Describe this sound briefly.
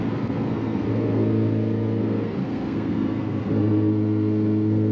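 Mitsubishi Lancer Evolution X's turbocharged 2.0-litre four-cylinder, with an open dump and full titanium exhaust, droning steadily at cruise inside the cabin. The drone breaks up briefly a few times before settling back to the same steady note.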